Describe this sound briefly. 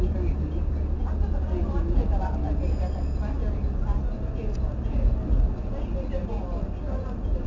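Running noise of a JR West 103 series electric train heard inside the cab.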